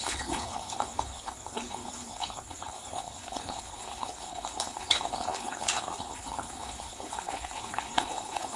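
Breadfruit and spinach curry simmering in a stainless steel saucepan on a gas stove, its thick sauce bubbling with a steady faint crackle of small pops and a few sharper ticks.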